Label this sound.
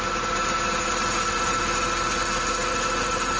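bandsaw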